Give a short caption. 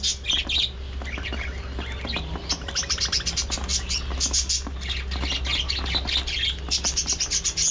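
A colony of budgerigars chirping and chattering loudly, in repeated bursts of sharp chirps and squawks.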